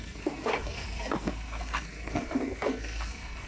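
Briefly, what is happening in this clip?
Concrete paving stones knocking and clacking against each other and the trailer, about a dozen hard, irregular knocks, some with a short ring, over a low steady engine hum.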